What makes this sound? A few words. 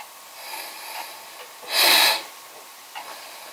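tweezers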